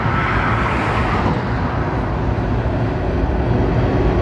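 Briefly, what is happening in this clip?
Double-stack intermodal freight cars rolling past at close range, their steel wheels rumbling and clattering on the rails.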